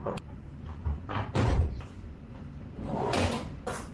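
Kitchen cabinet door clicking and knocking shut about one and a half seconds in, then a kitchen drawer sliding open near the end, with a click as it stops.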